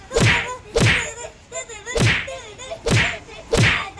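A run of six punch hits, each a quick swish falling into a whack and thud, landing roughly once a second.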